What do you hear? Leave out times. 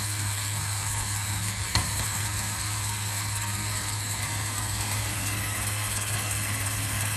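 LEGO Power Functions motor whirring steadily as it turns the Technic gearbox and piston engine, with a few faint plastic clicks.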